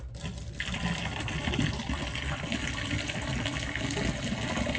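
Hot water pouring in a steady stream from a kettle spout into a bathtub drain, starting just under a second in.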